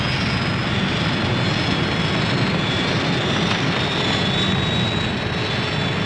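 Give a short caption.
Steady jet-engine whine and rumble of a hovering jet-powered aircraft.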